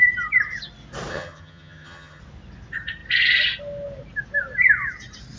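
Caged birds calling in an aviary: short chirping calls with quick falling notes near the start and again near the end, and a longer harsh, rasping call about halfway through.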